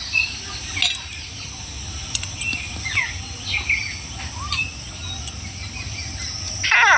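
Birds chirping, with a sharp click a little over half a second in as a stinging catfish's spine is cut on a boti blade. Near the end comes a short, loud squeak that rises in pitch, which the fish-cutter takes for the still-living catfish calling.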